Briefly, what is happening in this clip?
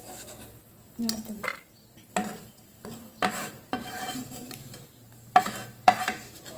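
Wooden spatula scraping and knocking against a frying pan in a series of separate strokes, scooping fried cashews out of hot ghee.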